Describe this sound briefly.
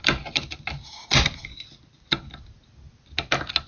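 Hand work with tools and small hard parts: irregular clicks, taps and clinks in clusters separated by short pauses.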